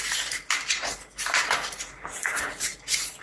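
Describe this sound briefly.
String being pulled and slid off a kraft-paper-wrapped parcel: irregular scraping and rustling of the string against the paper, with a few sharp clicks as hands handle the package.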